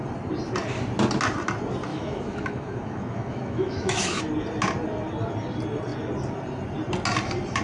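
A metal serving spoon clinking and scraping against a steel pot and serving bowl as thick curry is spooned out. There are a few sharp clinks and a short scrape about three and a half seconds in.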